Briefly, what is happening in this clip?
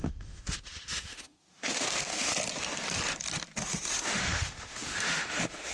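Crumpled kraft packing paper, cardboard box flaps and plastic wrap rustling and crinkling in irregular handfuls as a box is unpacked by hand, with a few dull thumps.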